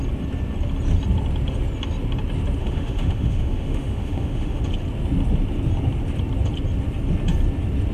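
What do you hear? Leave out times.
Passenger train running, heard from inside the carriage: a steady low rumble from the wheels and car body, with a few faint ticks.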